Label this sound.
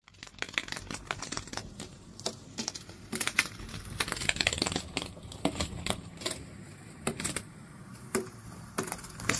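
clicking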